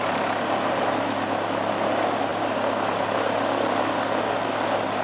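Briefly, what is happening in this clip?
Jabiru 3300 six-cylinder air-cooled aircraft engine starting.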